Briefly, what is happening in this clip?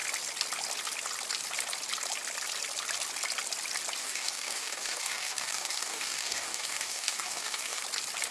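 Copper tree water feature running: dozens of thin streams of water trickling from its copper leaves and splattering down into the base, a steady, even sound.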